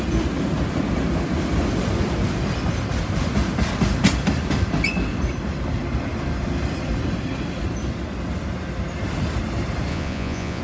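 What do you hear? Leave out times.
Autorack freight cars rolling past close by: a steady rumble of steel wheels on the rails, with occasional sharp clicks and a couple of brief high wheel squeaks.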